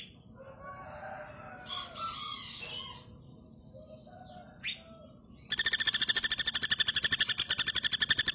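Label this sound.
woodpecker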